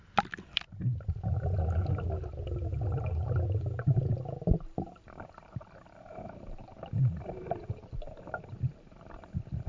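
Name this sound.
underwater water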